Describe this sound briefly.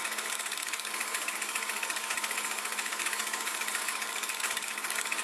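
A small machine running steadily, giving an even whirring hiss with a constant hum that does not change.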